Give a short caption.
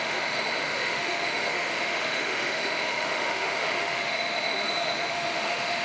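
Twin-die plastic film extruder line running: a constant rushing machine noise with a steady high whine over it.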